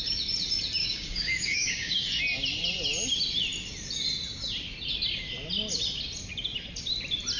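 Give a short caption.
Several songbirds singing at once, a dense overlapping mix of quick chirps, trills and short whistles that runs on without a break.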